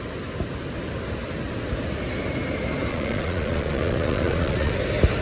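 Water rushing down an enclosed water slide tube as a rider slides through it: a steady rush that grows slightly louder through the ride, with one sharp knock about five seconds in.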